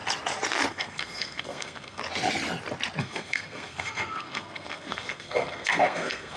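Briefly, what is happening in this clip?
Mukbang eating sounds from several people eating rice and meat with their hands close to the microphone: wet chewing and lip-smacking, with many quick smacks and clicks throughout.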